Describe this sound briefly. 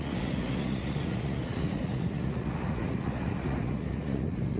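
Steady heavy wind buffeting on the camera microphone from fast airflow during a speedriding descent on skis, with skis sliding over snow.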